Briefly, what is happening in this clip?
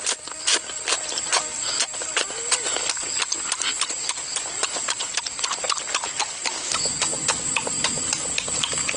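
Close-up eating sounds.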